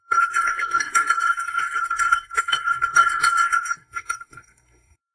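Old copper-alloy crotal bell shaken by hand, its loose pellet still inside and striking the shell in quick jingling strikes over one clear ringing note. The shaking stops about four seconds in and the ring fades out.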